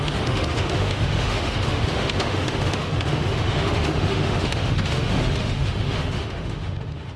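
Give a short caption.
Hail and heavy rain pelting the roof and windscreen of a moving car, heard from inside the cabin as a dense patter of hits over the low rumble of the car.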